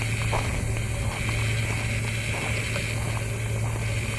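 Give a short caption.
Light footsteps crunching on a gravel trail, heard as a few soft, scattered clicks over a steady low hum.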